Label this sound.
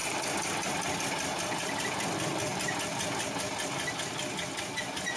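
diesel locomotive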